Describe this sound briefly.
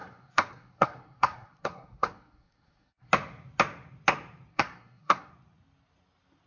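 Wooden mallet striking a steel chisel to chop a mortise in a wooden plank.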